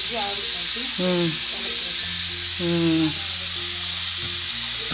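Spoon stirring and pressing rice-flour dough in a steel pot, under a loud, steady hiss. Short falling-pitched calls recur about once a second in the background.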